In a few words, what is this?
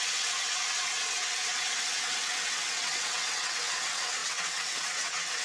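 ice auger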